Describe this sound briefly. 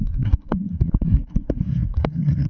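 Muffled underwater rumble picked up by a GoPro in its waterproof housing, a dull throbbing low noise with many scattered sharp clicks.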